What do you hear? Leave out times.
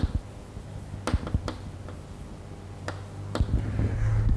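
Chalk tapping and scraping on a blackboard while writing: a string of sharp, irregularly spaced clicks.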